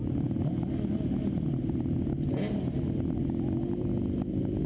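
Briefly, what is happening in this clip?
Several motorcycle engines running close by as sport bikes pull away one after another, a loud, steady, low engine drone with some revving.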